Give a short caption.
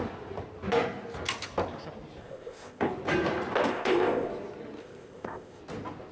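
Foosball in play on a Garlando table.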